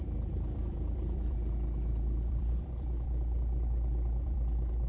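Steady low rumble of a city public-transport vehicle in motion, heard from inside the passenger compartment.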